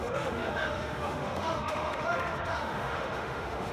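Indistinct voices of several people talking across a large sports hall, with a short knock a little over two seconds in.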